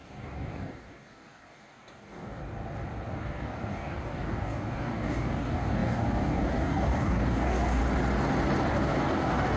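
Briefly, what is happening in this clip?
Class 45 'Peak' diesel locomotive running past with its Sulzer diesel engine, the engine noise swelling as it draws level and easing as it moves away.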